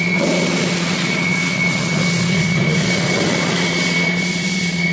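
Steady machine-shop running noise: a constant hum with a thin, steady high whine over an even hiss, from the CNC machine and shop machinery running.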